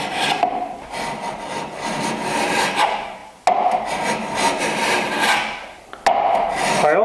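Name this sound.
block plane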